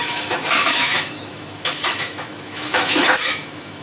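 Kitchen utensils clattering and clinking in three short bursts.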